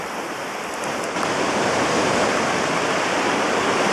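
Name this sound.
waves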